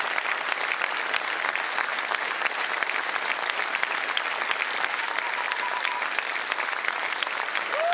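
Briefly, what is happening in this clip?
A large theatre audience applauding in a long, steady ovation, with faint short calls heard now and then over the clapping.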